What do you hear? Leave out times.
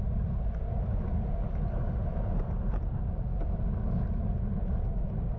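Wind buffeting the microphone of a bike-mounted GoPro while riding: a loud, steady, deep rumble. Road traffic passes alongside.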